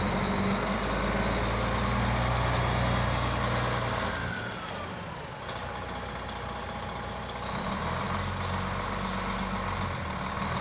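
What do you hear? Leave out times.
1994 International 8300 truck tractor's diesel engine running as the tractor drives slowly around the lot. The engine note rises and falls several times as the throttle and gears change.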